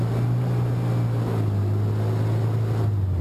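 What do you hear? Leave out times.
Off-road 4x4 engine working up a steep rocky climb.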